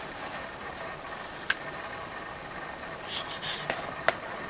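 A few light clicks and a short scratchy rubbing about three seconds in, as a rubber suspension airbag is handled in a plastic collapsible bowl of hot water, over a steady background hiss.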